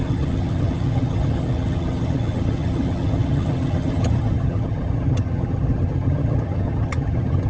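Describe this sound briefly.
Cessna 172's piston engine idling steadily, heard from inside the cockpit.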